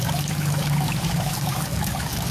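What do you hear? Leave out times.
Water trickling and splashing down a small artificial rock waterfall fountain, a steady running-water sound with a low rumble underneath.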